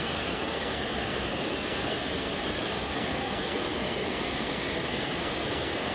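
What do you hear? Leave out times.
Rushing water of a small waterfall pouring over rocks into a stream pool.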